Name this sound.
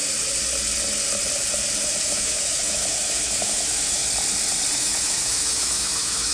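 running water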